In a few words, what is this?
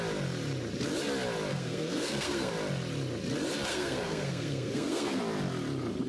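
motorcycle exhaust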